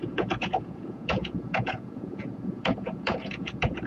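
Computer keyboard keystrokes, quiet clicks coming in short irregular runs as a web address is typed.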